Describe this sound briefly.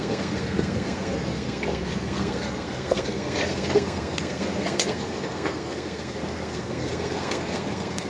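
Off-road vehicle engine running steadily.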